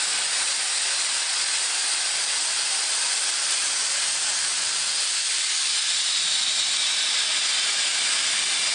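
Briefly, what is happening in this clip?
Plasma torch of a home-made CNC plasma cutter cutting, giving a loud, even hiss that holds steady throughout.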